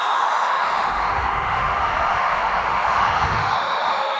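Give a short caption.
Hiss from an FM handheld radio's receiver, a Kenwood TH-D72A on a whip antenna listening to the SO-50 satellite's downlink, with faint wavering signals buried in the noise.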